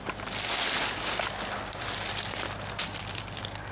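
Footsteps and brushing through dry leaf litter and forest undergrowth: a burst of rustling about a second in, then a few scattered sharp clicks.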